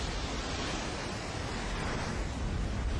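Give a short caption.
Huge ocean wave breaking, its whitewater rushing, mixed with wind on the microphone.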